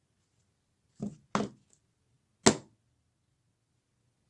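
Three short knocks of phones being handled against a hard table: two close together about a second in, then a sharper, louder one about a second later.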